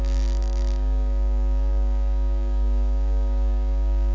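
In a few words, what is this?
mains hum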